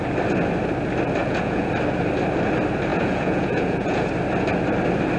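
Heavy rain pouring steadily, an even dense hiss with faint scattered drop ticks through it.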